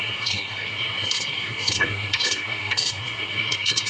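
Light, irregular clicks and clinks as onion is cut and the pieces drop into water in an aluminium pressure cooker, over a steady low hum.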